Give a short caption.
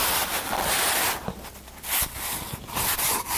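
Kinetic sand being pressed, scooped and scraped with a white plastic cylinder.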